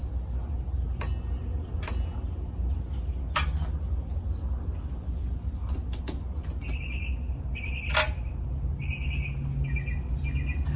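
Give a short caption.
Small birds chirping over a steady low rumble.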